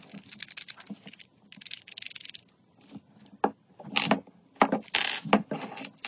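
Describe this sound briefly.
Small wooden parts being handled and fitted together: scattered clicks, taps and light clatter, broken by several short bursts of hissing noise.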